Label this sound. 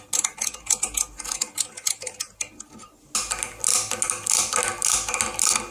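power tool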